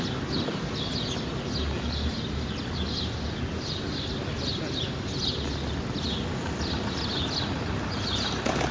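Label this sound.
bird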